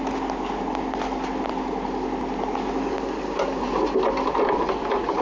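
Backhoe loader's engine running steadily under load. In the second half, a cluster of sharp cracks and knocks as the bucket tears the palm's root ball out of the soil.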